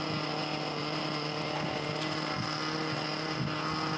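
A steady hum with a faint high whine throughout, and two faint brief sounds about two and a half and three and a half seconds in.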